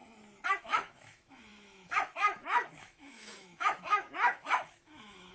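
Pug barking in quick clusters of two to four sharp barks, with short falling whines between the clusters.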